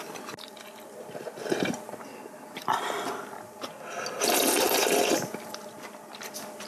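A person slurping noodle-soup broth straight from a ceramic bowl: one long slurp about four and a half seconds in, with a short knock a little before it.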